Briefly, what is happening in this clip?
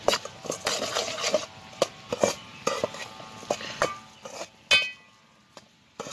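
Metal spoon stirring and scraping chopped onions in a metal pan, with repeated clinks against the pan, over a faint sizzle of the onions sautéing on a wood fire.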